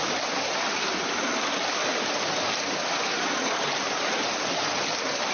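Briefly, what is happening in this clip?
HO-scale slot cars racing around a multi-lane track, making a steady, dense whirring hiss.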